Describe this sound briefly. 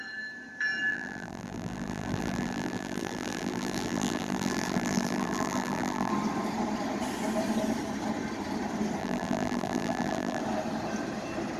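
Diesel freight locomotive horn sounding four chord blasts for a grade crossing.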